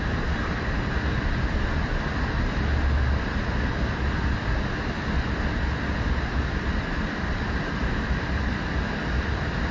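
Steady background rumble and hiss with no distinct events.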